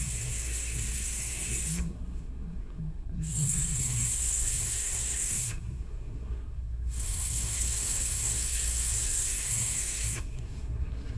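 Mad Hatter rebuildable dripping atomizer, its five-wrap 24-gauge Kanthal coil freshly wetted with e-liquid, fired during a long draw: a hiss of coil vapor and air pulled through the side airflow, in three long stretches with short breaks between them.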